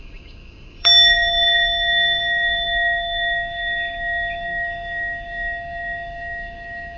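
Small handheld bowl bell, a Zen mindfulness bell, struck once about half a second in and left ringing: a clear, several-toned ring that fades slowly with a gentle pulsing wobble.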